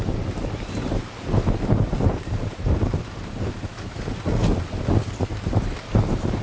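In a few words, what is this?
wind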